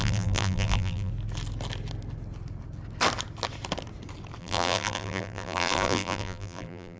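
Foil wrapper of a Panini Chronicles basketball trading-card pack being torn open and crinkled by hand. There are scattered small crackles and three louder rips, at about two and a half, four and a half and five and a half seconds in, and it goes quiet near the end.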